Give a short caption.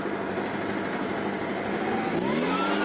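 Echo PB-580T backpack leaf blower's two-stroke engine and fan blowing.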